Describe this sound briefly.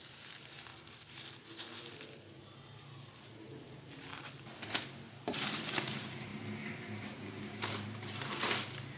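Plastic wrapping around a seedling's root ball crinkling in irregular bursts as it is handled and peeled back.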